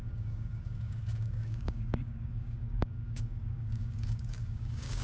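An engine running steadily at a low idle, with scattered clicks and knocks over it and a burst of hissing noise about five seconds in.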